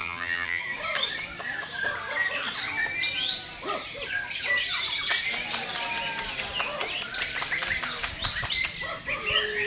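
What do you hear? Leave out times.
Several white-rumped shamas (murai batu) singing at once in a dense, overlapping stream of rapid chirps and trills, broken by long, held high whistles.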